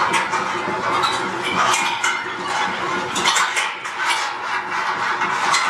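Irregular metallic clinking and rattling, typical of harness carabiners and safety-line clips knocking against the cables and steel frame of a high ropes course as climbers move across it.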